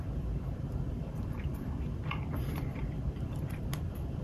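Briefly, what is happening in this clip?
Plastic building bricks being handled and pressed together, giving scattered sharp clicks and small rattles.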